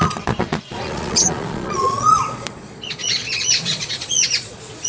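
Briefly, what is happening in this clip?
Many birds chirping and singing together.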